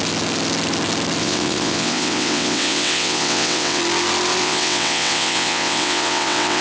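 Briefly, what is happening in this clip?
Chevrolet station wagon's engine on a drag run.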